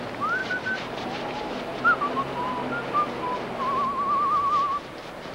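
A person whistling a tune in short gliding phrases, ending in a held, wavering note about three and a half seconds in, over the steady hiss of a hose spraying water.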